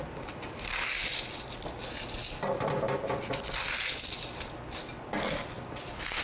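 Crisp baked puff pastry being broken apart by hand: several separate bursts of dry crunching and crackling. The pastry is baked crisp all the way through.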